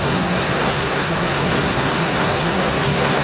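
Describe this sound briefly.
Steady rush of sea water and wind from aboard a small cargo-passenger ship under way.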